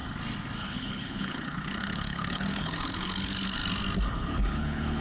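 ATV engine running, heard from a camera mounted on the quad, with two sharp knocks about half a second apart near the end, after which the engine note grows louder.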